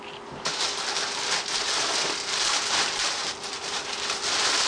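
Packing paper and wrapping rustling and crinkling as jeans are pulled out of a shipping box; the dense crackle sets in about half a second in.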